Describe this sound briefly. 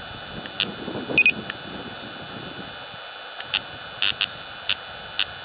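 LTI UltraLyte 100 LR laser speed gun beeping as three shots are fired.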